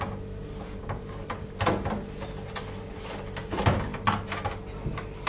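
Scattered light knocks and clicks as a rolled pork belly is handled and settled in a metal roasting tin on a gas stove. A faint steady hum runs underneath.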